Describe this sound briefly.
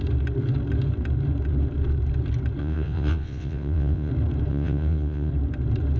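Steady low rumble of riding noise, wind on the microphone and the vehicle's drive, picked up by a handlebar-mounted camera while riding through a roundabout.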